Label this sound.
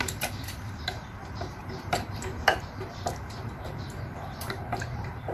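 spoon and bowl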